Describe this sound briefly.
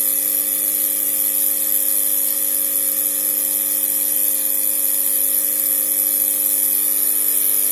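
Hot air rework station blowing steadily while a replacement VRM driver IC is soldered onto a motherboard: an even airy hiss over a low motor hum.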